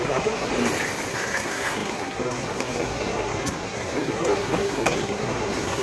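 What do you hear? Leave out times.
Packaging-line machinery running: a steady mechanical din with a faint steady hum and a few sharp clacks, from roller conveyors and a carton tape-sealing machine.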